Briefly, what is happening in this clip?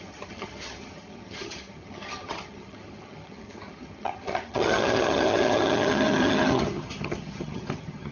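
Brother sewing machine running and stitching in two short bursts.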